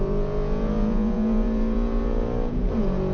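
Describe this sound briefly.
Toyota GT86's flat-four engine heard from inside the cabin while lapping on track, the revs climbing steadily.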